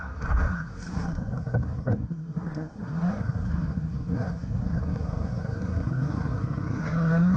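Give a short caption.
Two-stroke stand-up jet ski engine running hard, its pitch rising and falling rapidly again and again as the throttle is worked through turns. Spray hisses throughout, and a few sharp knocks come as the hull slaps the chop.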